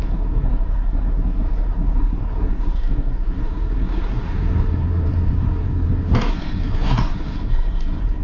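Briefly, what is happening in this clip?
Hino Poncho small bus running along a street, heard from the front of the cabin: steady diesel engine and road noise with scattered rattles and knocks from the body and fittings.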